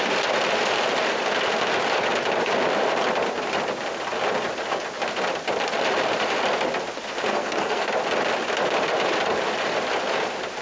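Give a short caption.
Steady rain falling on a 1974 Valiant's windshield and body, heard from inside the car's cabin.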